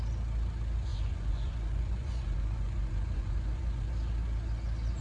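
A vehicle engine idling, a steady low rumble that does not change, with a few faint high chirps over it.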